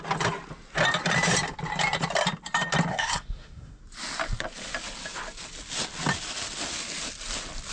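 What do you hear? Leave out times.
Food-preparation handling sounds: dishes and utensils clinking, with irregular crackling and rustling.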